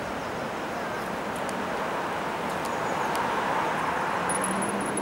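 Steady rushing outdoor background noise that grows slightly louder, with a low steady hum coming in about four and a half seconds in.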